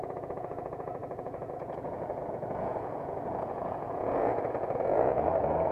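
Small scooter engines idling with a fast, even beat; about four seconds in, the engine note rises and grows louder as a scooter pulls away.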